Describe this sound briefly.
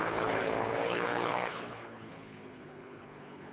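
Racing motorcycles accelerating hard past on a circuit, one after another. The engines rev up through the gears with clear upshifts, in several loud passes with quieter engine sound in between.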